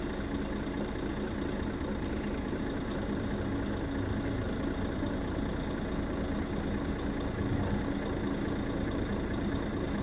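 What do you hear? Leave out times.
Mercedes-Benz Citaro facelift city bus's diesel engine idling steadily, heard from behind the bus while it stands still.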